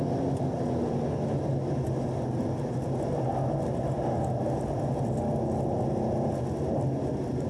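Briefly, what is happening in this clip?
A 2018 Camaro SS 1LE's 6.2-litre V8 at full throttle, heard from inside the cabin on a race lap.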